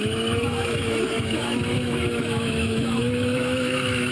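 Sport motorcycle engine held at high, nearly steady revs during a stunt routine, its pitch rising and falling only slightly.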